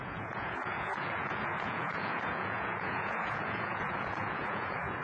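Convention audience applauding: a dense patter of many hands clapping that comes up at the start and eases a little near the end.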